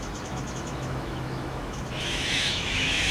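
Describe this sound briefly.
Birds calling.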